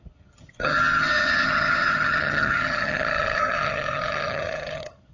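A woman's long, deliberate burp lasting about four seconds. It starts about half a second in, holds a steady, rough pitch, and tapers off near the end.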